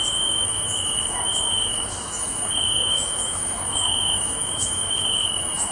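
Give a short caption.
Night chorus of crickets: a steady pulsing chirp under a constant high-pitched insect hiss.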